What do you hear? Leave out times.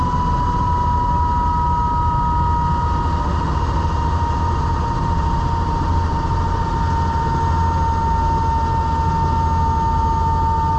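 Tour helicopter in flight.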